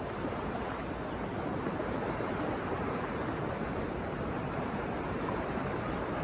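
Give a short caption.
Ocean surf breaking on a rocky, sandy shore.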